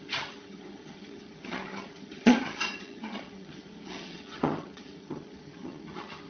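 Dishes and cutlery clinking and knocking on a kitchen counter: a few irregular sharp knocks, the loudest about two and a half seconds in, over a faint steady hum.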